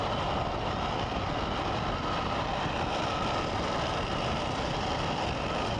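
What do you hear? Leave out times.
Unpowered speed trike coasting fast downhill on asphalt: a steady, loud roar of its wheels rolling on the road, mixed with rushing wind.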